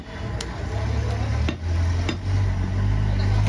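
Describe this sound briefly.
A butcher's cleaver chopping through goat ribs on a wooden chopping block: about ten sharp chops, irregularly spaced.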